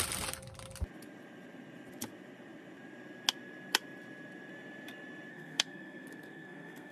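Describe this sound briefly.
Kitchen prep sounds. First a few knocks as an enamelled cast-iron pot is handled on a stone counter.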